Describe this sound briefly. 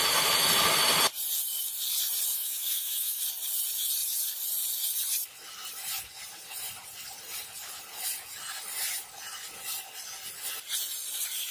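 A belt grinder's abrasive belt grinding a hand-forged iron blade blank, taking the black forge scale off the steel.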